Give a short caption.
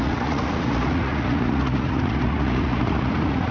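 A wooden roller coaster train running at speed along its track, heard from on board as a loud, steady rumble of wheels on the wooden track.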